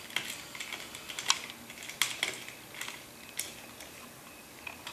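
Scattered small clicks and scrapes of a screwdriver tightening the screw of an end stopper on a curtain track.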